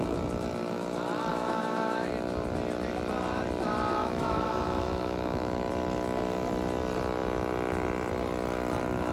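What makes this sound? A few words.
scooter engine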